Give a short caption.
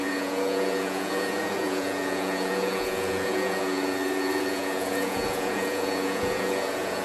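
Oreck upright vacuum cleaner running steadily while it is pushed over carpet: an even motor hum with a faint high whine that does not let up.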